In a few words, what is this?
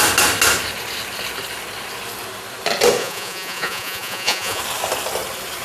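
stirring pot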